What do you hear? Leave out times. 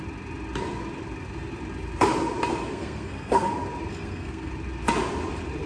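Badminton rackets striking a shuttlecock in a doubles rally.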